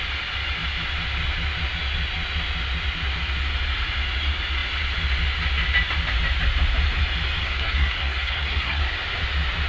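A long freight train of bogie hopper wagons rolling past, a steady rumble with rail and wheel noise that swells slightly partway through.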